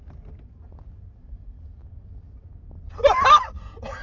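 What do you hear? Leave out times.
Low, steady road noise inside a moving car's cabin.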